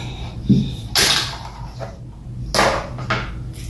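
Eating by hand from a metal pot: a handful of short scrapes and smacks of fingers working rice in the pot and of chewing, the loudest about a second in.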